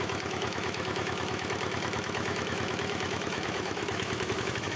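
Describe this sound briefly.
A nasimon's single-cylinder diesel engine idling with a steady, rapid chug.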